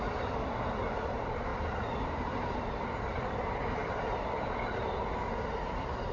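Amtrak Northeast Regional's Amfleet passenger coaches passing at speed: a loud, steady rush of steel wheels on rail with some clickety-clack, easing off near the end as the last car goes by.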